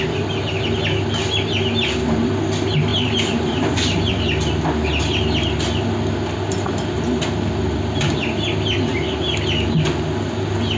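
Birds chirping in quick runs of short, high chirps, with a few sharp clicks and a steady low hum underneath.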